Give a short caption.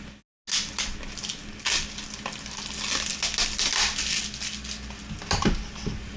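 Plastic shrink-wrap on a sealed trading-card box being slit with a small knife and torn off, with crinkling and sharp clicks of the cardboard box being handled and opened.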